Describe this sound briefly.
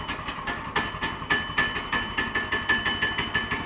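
The gasoline engine on a Woodland Mills HM122 portable band sawmill starts up and runs with a rapid, uneven beat.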